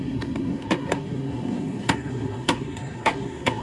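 Sharp, irregular clacks of a serving plate knocking against a large steel cooking pot as rice is scooped out, about eight knocks, over a steady low background noise.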